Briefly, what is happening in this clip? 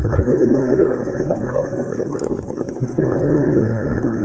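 Continuous muffled, rumbling water noise picked up by a camera under the sea while snorkeling, churned by swell, with no distinct events.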